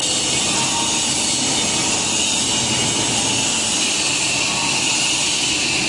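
Tube ice machine running under test, its Bitzer 4HE-18Y semi-hermetic piston compressor running with a steady high hiss over the machine noise. It gets a little quieter near the end.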